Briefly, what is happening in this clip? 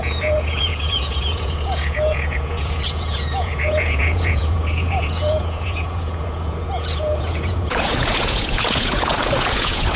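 Small birds chirping and calling again and again.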